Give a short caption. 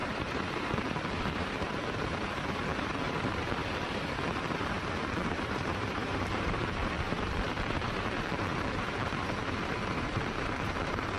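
Heavy rain falling steadily on a paved road and roadside vegetation: a constant, even hiss.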